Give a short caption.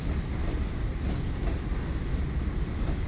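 A loaded freight train of BCNAHSM covered wagons rolling past at close range, with a steady rumble of wheels on the rails.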